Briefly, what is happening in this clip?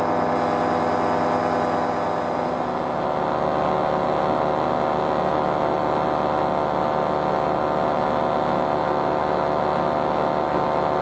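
Powered paraglider's paramotor engine running steadily in flight, a dense, even drone.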